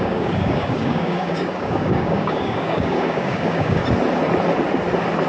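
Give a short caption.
Steady rushing noise of wind on the microphone over flowing river water.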